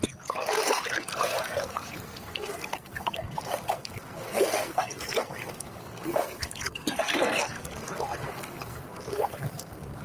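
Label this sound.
water splashing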